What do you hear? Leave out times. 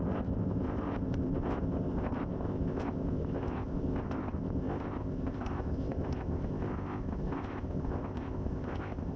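Wind rushing over the microphone of a moving bike at road speed: a loud, steady roar of air and road noise, with faint ticks scattered through it.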